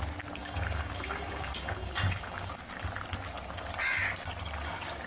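Thick lentil and egg dal bubbling at a simmer in a pan, with scattered pops of bursting bubbles over a low rumble. One short harsher call sounds briefly about four seconds in.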